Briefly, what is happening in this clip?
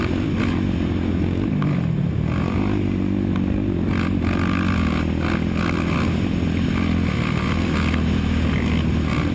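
Race quad's single-cylinder engine heard onboard at full race pace, revving up and down with throttle and gear changes.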